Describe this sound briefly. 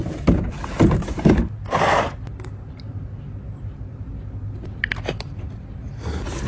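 Kitchen restocking sounds: plastic containers, snack packs and small plastic bottles handled and set down with scattered clicks, knocks and scrapes.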